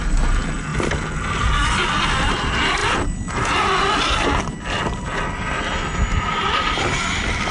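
Electric motor and gearbox of an HPI Venture RC rock crawler whining as it crawls over rock, cutting out briefly a few times as the throttle eases off. A low rumble sits underneath.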